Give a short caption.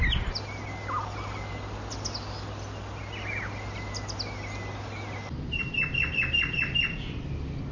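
Several different bird recordings spliced together.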